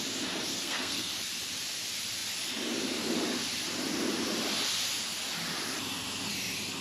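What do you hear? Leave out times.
Gravity-feed automotive paint spray gun hissing as compressed air atomises base coat onto steel wheels, in long spraying passes with brief pauses where the trigger is let off.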